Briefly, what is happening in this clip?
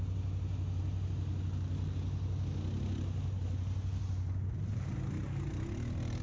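ATV engines: one quad's engine running steadily at a low idle, with another ATV revving up and down several times as it churns through mud and water.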